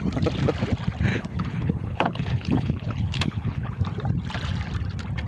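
Wind buffeting the microphone in a steady, uneven rumble, with water sloshing along a small outrigger boat's hull. A few light knocks sound about one and a half and three seconds in.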